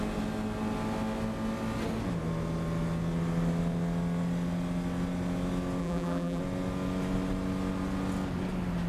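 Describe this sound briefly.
Porsche 944 Spec race car's four-cylinder engine under hard acceleration, heard from inside the cabin: the pitch climbs steadily in each gear and drops abruptly at each gear change, several times.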